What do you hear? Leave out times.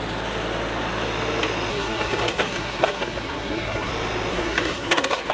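Kubota mini excavator's diesel engine running steadily under digging load.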